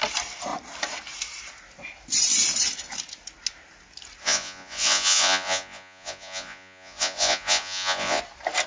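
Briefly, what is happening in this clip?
Metal dishes, bowls and skewers being washed by hand in metal basins.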